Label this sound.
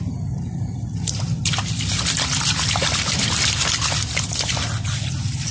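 water splashing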